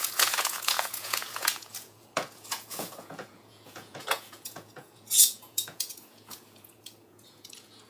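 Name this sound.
mylar bag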